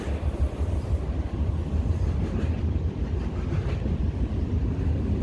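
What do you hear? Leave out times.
Union Pacific freight train's cars rolling past directly below: a loud, steady rumble of steel wheels on rail with clicking over the rail joints.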